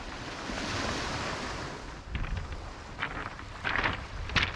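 Waves washing on a shingle beach with wind buffeting the microphone. From about two seconds in, irregular crunching footsteps on the pebbles.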